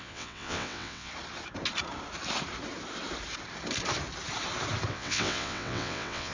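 Slow, uneven footsteps crunching in snow, a handful of them over a steady rushing noise.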